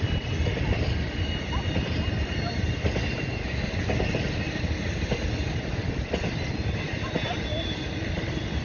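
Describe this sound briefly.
Florida East Coast Railway freight train.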